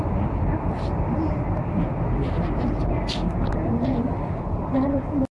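Indistinct background chatter of voices over a steady, rumbling ambient noise, with no clear words.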